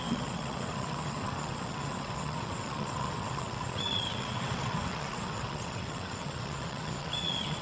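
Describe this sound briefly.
Steady high-pitched insect chorus.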